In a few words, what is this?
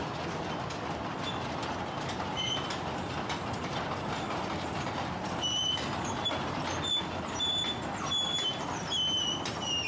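sawmill machinery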